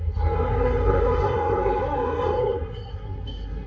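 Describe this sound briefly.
Diesel locomotive horn sounding the grade-crossing signal, long, long, short, long, with the last blast the loudest. Under it the locomotive's engine rumbles as it draws up to the crossing.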